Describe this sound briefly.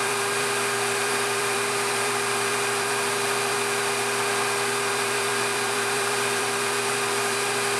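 Cue lathe and its live-tooling spindle running steadily while boring the cue's joint end, a constant hum and whine over a hiss.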